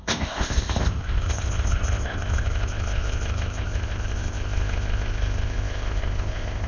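1998 Fiat Ducato 2.5-litre diesel engine cold-starting, heard close to the tailpipe. It fires suddenly a little under half a second in, runs louder for about a second, then settles into a steady idle.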